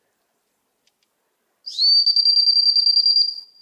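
A dog-training whistle blown once in a long, loud, steady high blast of about two seconds, starting just before the middle, with a fast trill running through it.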